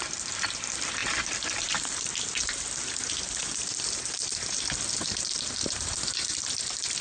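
Water dripping off the edge of an overhanging granite boulder: many quick, irregular drips patting on the rock and ground below, growing busier about halfway through.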